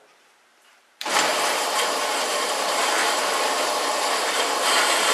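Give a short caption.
A few faint handling knocks.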